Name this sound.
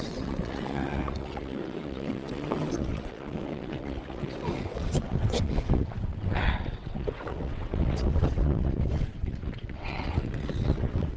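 wind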